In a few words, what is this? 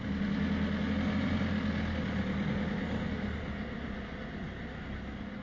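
van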